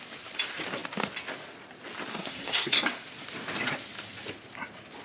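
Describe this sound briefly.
Cohesive bandage wrap being unrolled and wound round a cow's foot, an irregular crackling and rustling with scattered sharper clicks and knocks.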